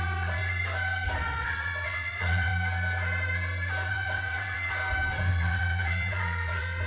淡水清水巖, New Taipei City - Walking in the area of the temple
Walking through the traditional market, Walking in the temple, traffic sound